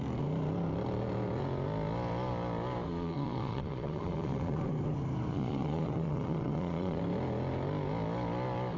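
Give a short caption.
Racing lawn mower engine heard from onboard at full race pace, loud and continuous.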